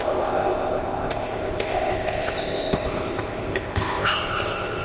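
Badminton rally: a handful of sharp racket strikes on the shuttlecock, roughly a second apart.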